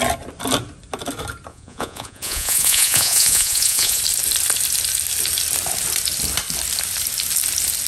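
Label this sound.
frying meat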